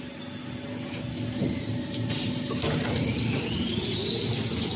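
Kitchen towel paper production line machinery running with a steady mechanical noise and a few light clicks. About three seconds in, a whine starts to rise in pitch and levels off near the end.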